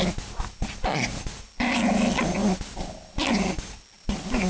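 A puppy and another dog growling at each other in rough play, in a series of short, loud bursts.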